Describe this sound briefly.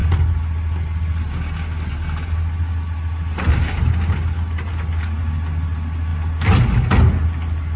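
Garbage truck engine running with a steady low hum.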